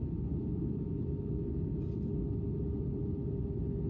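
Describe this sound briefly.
Steady cabin noise inside an Airbus A320-232 airliner on approach: a dense, even rumble of airflow and its IAE V2500 engines, with a few faint steady tones over it.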